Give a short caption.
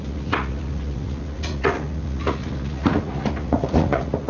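Kitchen knife slicing zucchini into rounds on a wooden cutting surface.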